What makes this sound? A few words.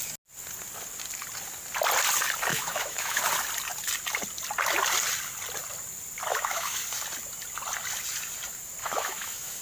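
footsteps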